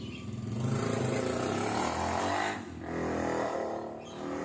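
A motor vehicle engine revving, rising and falling in two loud swells: a longer one of about two seconds, then a shorter one.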